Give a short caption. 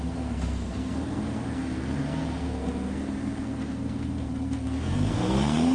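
Supercar engines revving and accelerating hard in separate clips.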